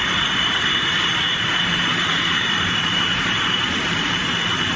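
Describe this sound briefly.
Steady running noise of an automatic bottle depalletizer and its conveyor line: an even hiss with a high steady whine on top.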